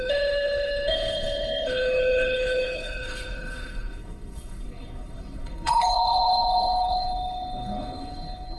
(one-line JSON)
{"title": "bensberg, overather straße, construction market, door bells", "date": "2009-07-06 01:55:00", "description": "soundmap nrw: social ambiences/ listen to the people in & outdoor topographic field recordings", "latitude": "50.96", "longitude": "7.19", "altitude": "190", "timezone": "Europe/Berlin"}